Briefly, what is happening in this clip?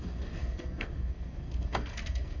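Steady low hum of the ferry's engines and machinery.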